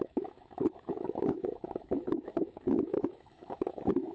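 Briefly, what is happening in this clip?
Scuba regulator exhaust bubbles heard underwater.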